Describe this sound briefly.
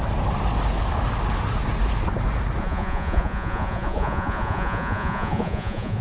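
Wind buffeting the microphone of a fast-moving inflatable boat, over the rush of its wake and spray on open sea.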